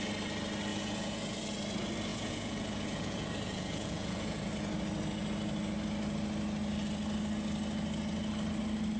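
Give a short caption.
Scania R580 truck's V8 diesel engine idling steadily with a deep, even hum.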